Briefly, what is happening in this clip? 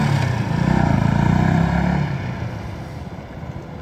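Yamaha YZF-R125, a single-cylinder four-stroke 125 cc sport motorcycle, pulling away and accelerating off.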